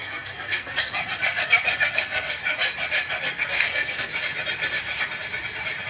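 Rapid, even rasping or scraping strokes, about five a second, like a hand tool being worked against wood.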